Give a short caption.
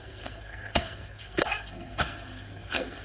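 A metal hoe working a wet cement-and-sand mix on the ground.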